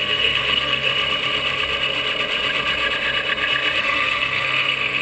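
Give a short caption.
Milling machine spindle running with an end mill cutting the trigger pocket of an EP Armory 80% AR-15 lower, a steady mechanical whine.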